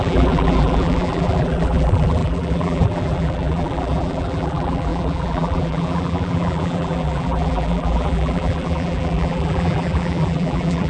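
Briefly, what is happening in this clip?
Scania R490 truck's straight-six diesel engine idling, heard from inside the cab as a steady low hum.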